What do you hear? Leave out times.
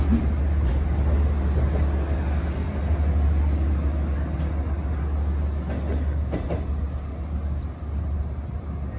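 LIRR bilevel diesel train rolling slowly past along the platform: a steady low engine rumble with the noise of the wheels on the rails and a few faint clicks.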